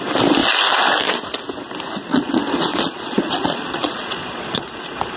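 Leather handbag being handled and turned over. There is one loud rustle about half a second in that lasts about a second, then lighter rustling and a few small clicks.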